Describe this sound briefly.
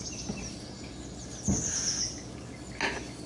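Knife slicing peeled bananas on a wooden cutting board.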